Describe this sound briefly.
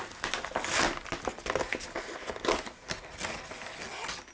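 Brown paper padded mailer being handled and torn open.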